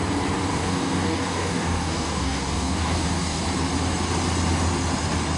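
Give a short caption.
Heavy diesel engine of construction machinery running steadily.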